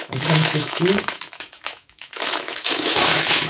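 Plastic sweet packet crinkling as it is handled, with a long, loud rustle in the second half that stops just before the end.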